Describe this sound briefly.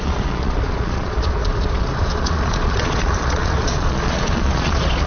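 Steady low rumble of wind buffeting a helmet-mounted camera's microphone, mixed with tyre noise from a small open vehicle rolling over wet pavement.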